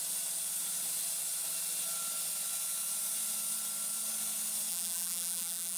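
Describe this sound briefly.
Bandsaw mill's blade sawing lengthwise through a large log, driven by its 15 kW motor, a loud, steady cutting noise.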